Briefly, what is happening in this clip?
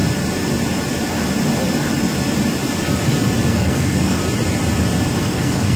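Studer S41 CNC cylindrical grinder running: a steady machine hum with a few faint high whining tones over it.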